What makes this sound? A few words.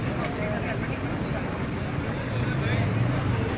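traffic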